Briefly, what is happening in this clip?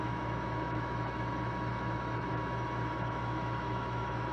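Manual engine lathe running with its spindle turning the workpiece: a steady hum with a constant high-pitched whine.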